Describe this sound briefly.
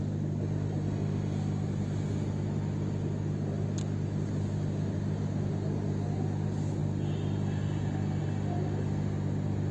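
Steady low electrical hum of an aquarium air pump running, with air bubbling from the air line into the sponge filter.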